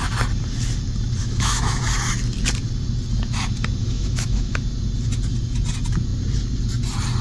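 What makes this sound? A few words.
pen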